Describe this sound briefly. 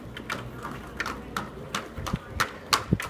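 Children's inline skates and a small bicycle rolling over a paved path.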